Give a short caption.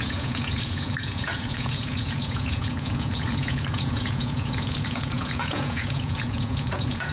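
Eggs frying in hot oil in a steel wok over a gas burner, a steady hiss over a constant low burner rumble, with occasional sharp clicks as more eggs are added.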